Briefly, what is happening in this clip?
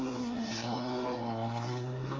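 Bajaj Pulsar motorcycle engine running on the move, with wind and road noise.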